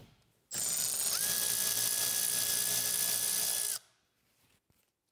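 Cordless electric ratchet with a 10 mm socket running steadily for about three seconds, unscrewing a bolt that holds the radar module to the grille. A few light clicks come just before the motor starts.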